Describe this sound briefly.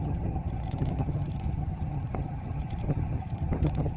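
Wind buffeting the microphone of a camera on a moving road bicycle, a continuous heavy low rumble mixed with road noise.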